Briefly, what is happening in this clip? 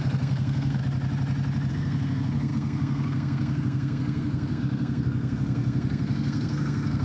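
Ducati Multistrada 1260 Enduro's 1262 cc Testastretta V-twin engine idling steadily.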